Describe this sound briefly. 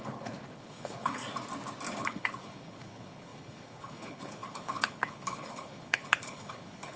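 Green-cheeked conure moving about its cage: scattered small clicks and taps of beak and feet on perch and wire bars, with a few short rustling scrapes.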